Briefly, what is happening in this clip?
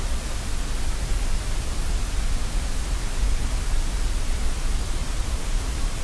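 Steady hiss of a digital recorder's night-time field recording, with a low rumble beneath it and a few faint, brief ticks.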